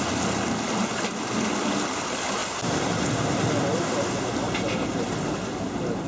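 Vaporetto water bus under way: a steady rumble of its engine and rushing water, with wind on the microphone, as it pulls in to a stop.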